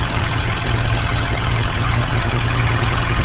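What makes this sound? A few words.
boat engine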